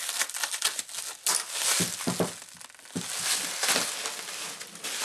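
Plastic packing wrap rustling and crinkling in irregular bursts as it is handled and pulled away from a metal engine case.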